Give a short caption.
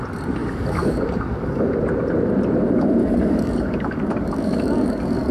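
Outdoor wind and water noise around a small open boat.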